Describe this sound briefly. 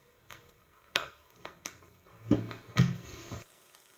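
An iPhone 14 Plus and its cardboard box being handled: a string of short knocks and thuds.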